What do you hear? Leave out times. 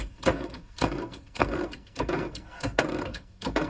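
Hand-pumped Clarke hydraulic shop press being worked to bring its ram down onto a bearing.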